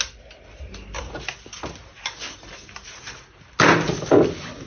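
G3-pattern rifle being handled: light clicks and rattles of its parts, then a sharp clack about four seconds in, followed half a second later by a second, softer one.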